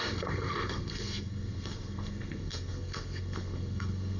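Light handling sounds of card-making: one sharper click shortly after the start, then scattered faint ticks and taps as cardstock and a pointed hand tool are worked on a craft mat, over a steady low hum.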